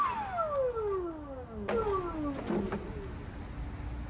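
Leaf blower just switched off, its whine falling steadily in pitch as it spins down, with two sharp clicks partway through.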